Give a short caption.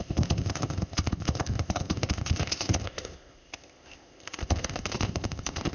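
Fast typing on a computer keyboard in runs of key clicks.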